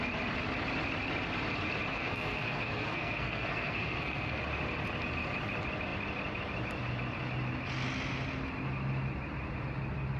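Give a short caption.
Scania P420LB truck's diesel engine idling steadily.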